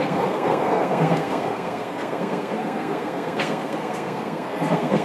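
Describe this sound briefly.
Running sound of a JR Kyushu 303 series electric train heard inside the motor car.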